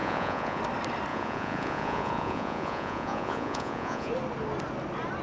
Tallinn, Mere puiestee - kids and workers
preschool kids play around Russian culture centre supervised by two kindergartners while workers repair the road. children, play, drill, Vene Kultuurikeskus